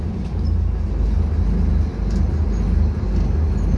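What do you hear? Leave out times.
Scania K250UB city bus heard from inside the passenger cabin while under way.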